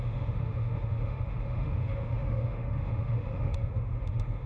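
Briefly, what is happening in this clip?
Wind rushing over the microphone of a camera mounted on a road bike at speed: a loud, steady low rumble, with scattered clicks and rattles.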